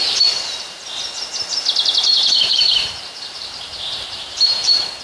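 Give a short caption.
Small songbirds singing in the forest.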